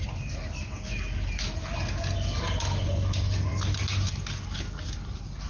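Small clicks and scrapes of electrical wires and a screwdriver being handled at a switchboard's screw terminals, with one sharper click about four seconds in.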